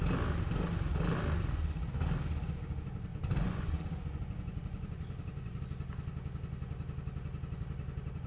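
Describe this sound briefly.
Yamaha Mio Fazzio's 125cc air-cooled four-stroke single-cylinder engine idling steadily, with a series of short throttle blips.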